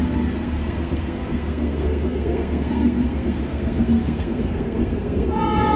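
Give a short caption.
Enterprise passenger train rolling slowly past, its carriages' wheels rumbling and clacking on the rails.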